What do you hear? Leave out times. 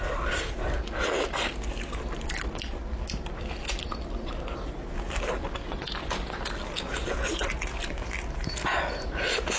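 Sauce-coated crayfish shells cracking and snapping as they are peeled by hand, with wet sucking and chewing of the meat. There are many short cracks.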